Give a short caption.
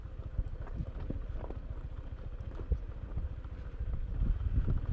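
Motorcycle engine running at low speed as the bike rides over a rough, rocky dirt trail, with scattered knocks as it jolts over stones.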